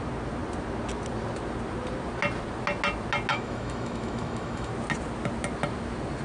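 A wooden craft stick tapping on glass while dabbing on paint: five sharp clicks in quick succession, then a few fainter taps.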